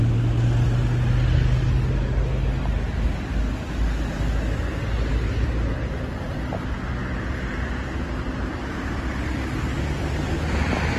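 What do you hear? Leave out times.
A motor vehicle engine running with a steady low hum.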